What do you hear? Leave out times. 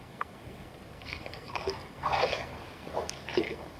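Light, irregular water splashing and sloshing as a small hooked fish is played in at the shore's edge.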